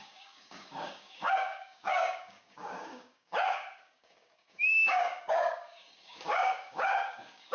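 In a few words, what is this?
dog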